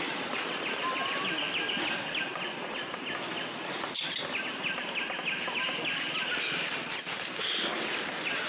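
Outdoor forest ambience: a steady high trill with fast even pulses and a few bird chirps over it, and a sharp click about four seconds in.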